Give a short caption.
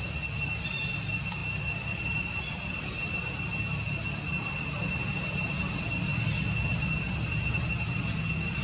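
Insects droning steadily at one high pitch, over a constant low rumble.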